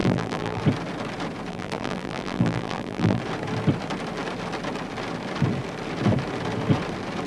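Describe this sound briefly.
Steady hiss of rain falling.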